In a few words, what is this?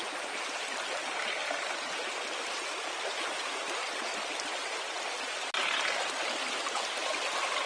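stream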